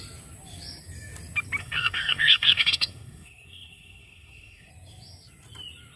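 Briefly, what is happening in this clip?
Kaso-kaso (chestnut-capped babbler) singing.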